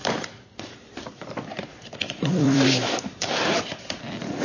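Packing tape being cut and torn off a laptop's cardboard box, with clicks, scraping and rustling as the box is opened, and tearing hisses around the middle and near the end. A short voiced grunt about two and a half seconds in.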